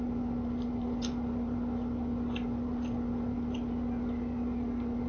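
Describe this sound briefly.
Eating sounds: soft chewing and small mouth clicks over a steady low hum.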